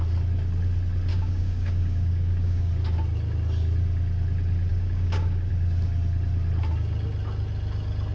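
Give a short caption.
Terex TC25 mini excavator's diesel engine running steadily at a low pitch, with a few sharp knocks as its grapple sets stone blocks down.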